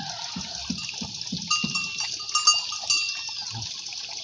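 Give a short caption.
A calf suckling at a cow's udder: irregular wet slurping and bumping sounds. A constant layer of repeated high chirping runs underneath.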